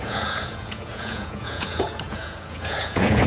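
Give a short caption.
Devinci Atlas carbon mountain bike rolling fast down a dirt singletrack.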